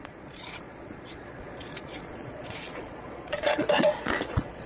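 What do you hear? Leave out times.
Small kitchen knife slicing a red onion over a bowl: soft scrapes and light clicks.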